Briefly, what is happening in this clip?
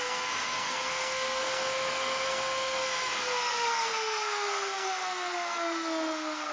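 Electric hand router mounted upside-down under a router table, running free with no cut, while its speed is set.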